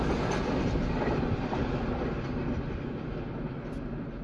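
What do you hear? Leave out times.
Passenger train running through at speed: the locomotive.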